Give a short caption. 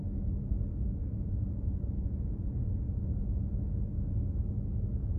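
Steady low rumble of a container ship's machinery under way at sea.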